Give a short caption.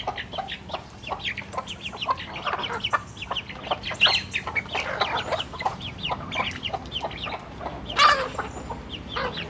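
Chickens clucking as they feed, with many short calls and quick sharp ticks.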